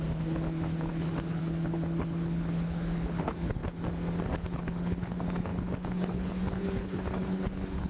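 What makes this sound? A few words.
car engine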